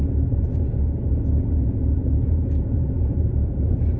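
Car idling with the air conditioning running, heard from inside the cabin: a steady low rumble with an uneven throb.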